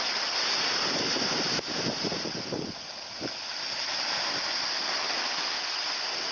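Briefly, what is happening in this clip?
Wind buffeting the microphone over the wash of small waves in shallow sea water.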